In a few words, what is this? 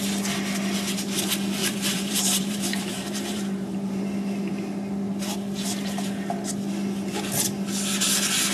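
cloth rubbing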